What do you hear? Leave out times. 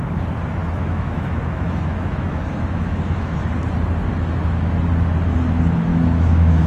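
A low engine drone of a passing motor.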